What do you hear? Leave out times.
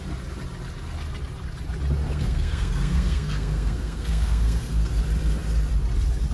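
Low rumble and scattered knocks of a Toyota Hilux pickup being towed over rough, wet ground, heard from inside its cabin. One of its tyres has come off the rim.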